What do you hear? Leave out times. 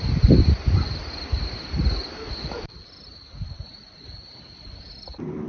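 Crickets chirping in a steady high trill.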